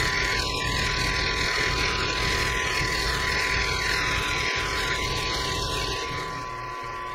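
Milling machine spindle running with a 12 mm end mill in an R8 collet: a faint steady whir with a thin high whine. It eases off a little near the end, where a low hum comes in.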